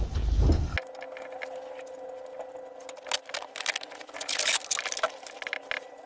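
Light clicks and rattles as hands handle a finned aluminium motor controller box against an electric scooter's metal frame and wiring. The clicks come in a dense flurry around the middle, over a faint steady hum.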